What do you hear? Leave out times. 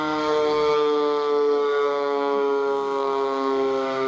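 W. S. Darley Champion dual-rotor mechanical tornado siren sounding a short-alert test.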